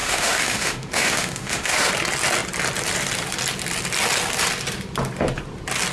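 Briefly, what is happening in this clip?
Clear plastic wrap crinkling in irregular bursts as it is pulled off a rolled diamond painting canvas.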